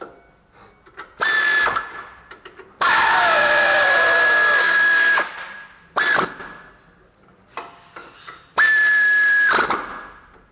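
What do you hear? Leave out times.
Power tool run in five short bursts of steady whirring.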